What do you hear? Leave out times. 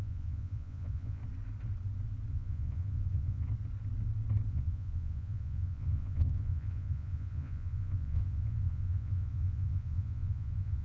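BMW 420 convertible driving with its roof down: a steady, loud low rumble of wind and road noise, with a few brief swells of higher hiss.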